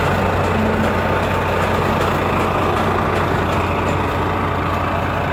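Vehicle engines running steadily at idle with an even low hum and no revving: the semi-truck and the Audi A8 4.2 quattro that has just stopped towing it.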